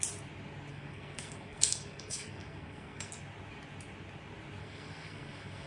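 A macaque eating fruit pieces: a scatter of faint wet clicks and smacks from its mouth and fingers, over a low steady hum.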